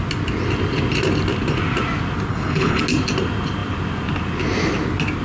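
Scattered light clicks and taps of a wire being connected by hand to a CNC breakout board, the sharpest click about two and a half seconds in.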